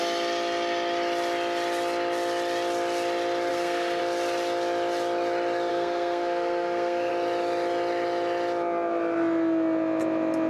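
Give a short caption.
Giraffe Tools electric pressure washer running, a steady whine of several held tones with the hiss of spray as it shoots soap through a metal foam cannon.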